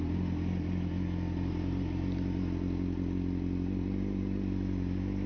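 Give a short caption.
1996 Suzuki GSX-R750 SRAD's carburetted inline-four running at a steady fast idle on choke, just after a cold start following a jet kit and carb work.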